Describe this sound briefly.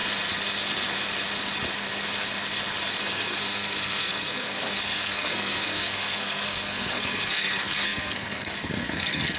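Carbon arc lamp burning with a steady crackling hiss and a faint low hum.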